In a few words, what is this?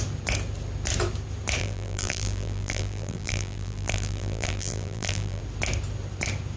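finger snapping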